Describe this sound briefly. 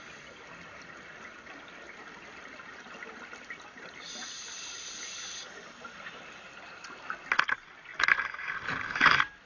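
Scuba diver breathing through a regulator underwater.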